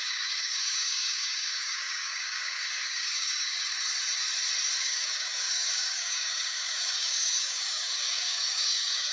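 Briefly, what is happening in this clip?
Boeing 737-800's CFM56-7B jet engines at takeoff thrust: a steady, loud rushing hiss with a faint high whine, holding level after spooling up.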